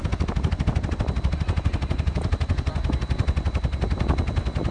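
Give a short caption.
Large cooling tower fan running, its blades sweeping past close by with a rapid, even train of low whooshing thumps, one per blade pass, heavy on the low end. A faint, steady high whine runs underneath.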